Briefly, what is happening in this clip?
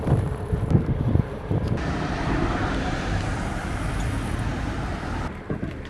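Outdoor road sound of street traffic and a moving bicycle.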